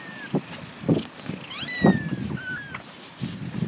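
Young kittens mewing: several thin, high-pitched mews, one just at the start and a cluster of them about two seconds in, over soft rustling and bumps from the blanket.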